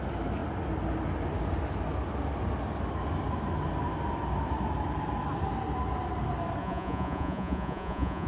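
Electric train running at the station, its motor whine sliding down in pitch over a few seconds while a second tone holds steady, over a constant low rumble and hum.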